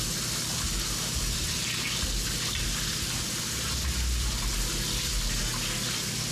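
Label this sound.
water faucet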